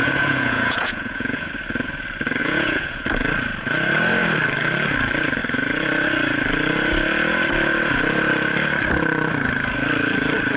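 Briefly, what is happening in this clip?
Dirt bike engine revving up and down while the bike is ridden along a rough forest trail, its pitch rising and falling with the throttle.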